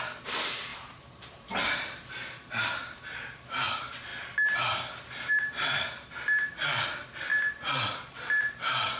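A man breathing hard in repeated deep breaths, winded after sprints and burpees. From about halfway, an interval timer beeps once a second, five times, then gives a longer, higher beep at the end as the countdown runs out.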